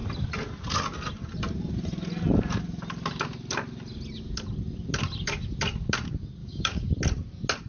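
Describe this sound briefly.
An irregular series of sharp knocks and taps, about two dozen, over a low rumble.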